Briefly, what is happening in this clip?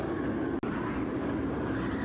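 Banshee, a Bolliger & Mabillard inverted steel roller coaster, with its train running loudly along the track in a steady rumble.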